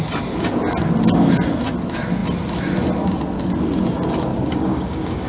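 Rapid, irregular small metallic clicks of a wrench being worked on the nut that holds a switch in a steel switch panel, tightening it down, over a steady low hum.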